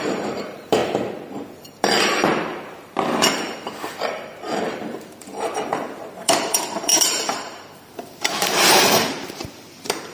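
Glass railing panel knocking and scraping against an aluminium base channel and its rubber gasket as it is rocked by hand. The sounds come as a string of irregular knocks and scrapes, with the sharpest clinks about six and a half seconds in and a longer scrape near the end.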